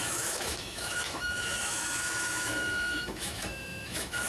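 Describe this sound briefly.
Small electric motor and newly fitted drivetrain of a 1:14 RC Land Rover whirring in several spurts as the model climbs and drives.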